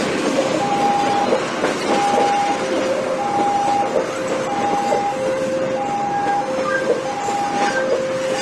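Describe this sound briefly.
Diesel-hauled passenger train passing close by.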